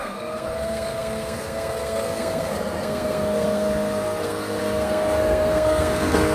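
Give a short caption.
An RC snowblower's 3660 brushless motor spinning its impeller with a steady high whine.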